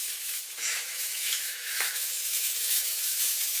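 Rustling of a small artificial Christmas tree's plastic branches as hands work through them, with a light click about two seconds in.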